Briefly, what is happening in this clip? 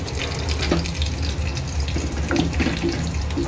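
Water running steadily from a kitchen tap into a sink, over a low steady hum.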